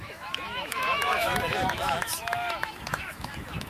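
Several voices shouting and calling over one another on a football pitch, with a few sharp knocks mixed in.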